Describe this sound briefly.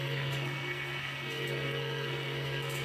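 CNC turret lathe running a cut.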